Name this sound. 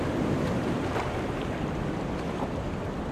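ocean waves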